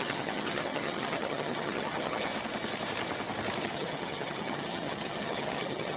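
Red two-bladed utility helicopter flying low: the rotor's fast, steady chop with a high steady turbine whine over it. The sound cuts off abruptly near the end.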